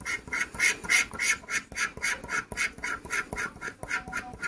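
A coin scratching the coating off a scratch-off lottery card in quick, even strokes, about four or five a second.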